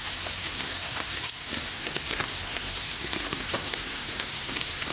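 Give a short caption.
Steady rain falling, a continuous hiss with many individual drops ticking, a few of them louder than the rest.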